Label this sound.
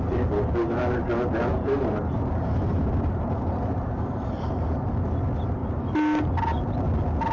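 car interior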